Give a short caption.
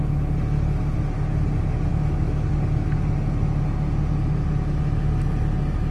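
BMW 320i (E46) straight-six petrol engine idling steadily, heard from underneath the car near the exhaust.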